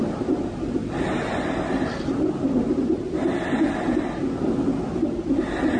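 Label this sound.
breathing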